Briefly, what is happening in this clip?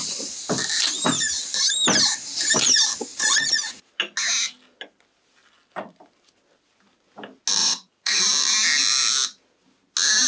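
Metal clicks, knocks and squeaky scraping from handling an old metal lathe's chuck.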